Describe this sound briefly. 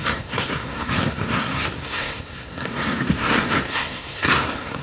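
Irregular rustling and crinkling of a woven plastic sack as gloved hands reach in and scoop from it, among dry grass.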